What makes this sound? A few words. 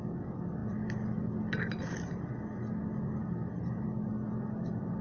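scissors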